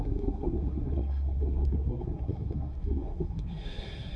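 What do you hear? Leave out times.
Scuba diver breathing through a regulator.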